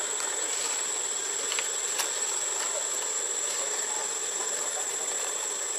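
A steady high-pitched insect drone over a faint background hiss, with a few soft ticks.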